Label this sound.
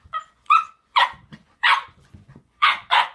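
dog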